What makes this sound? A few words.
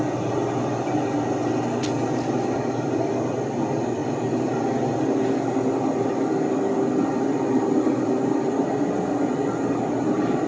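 mechanical noise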